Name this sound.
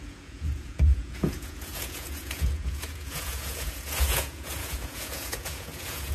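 plastic wrap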